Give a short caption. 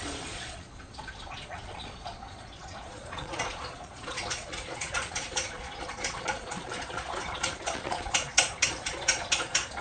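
Water running from a kitchen tap into the sink.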